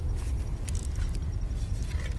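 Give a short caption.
Steady low rumble of wind on the microphone.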